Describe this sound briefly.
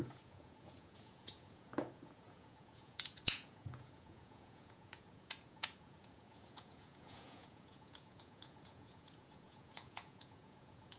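Scattered small clicks and taps from handling a folding knife's parts and a Torx bit driver.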